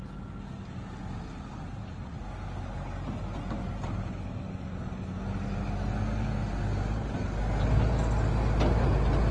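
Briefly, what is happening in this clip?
Massey Ferguson tractor's diesel engine running as it drives up towing a feed-out wagon, getting steadily louder as it approaches.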